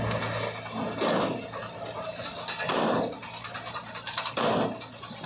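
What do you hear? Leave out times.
Dump truck engine running as it raises its bed and tips out a load of soil and rocks, the load sliding out with a rushing noise.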